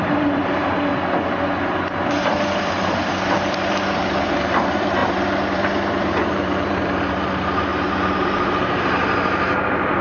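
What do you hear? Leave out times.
Heavy diesel engines of construction machinery running steadily.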